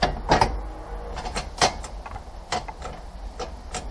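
Hands working parts inside a car's stripped-out dashboard: a run of about ten irregular clicks and knocks, loudest about half a second in and just under two seconds in.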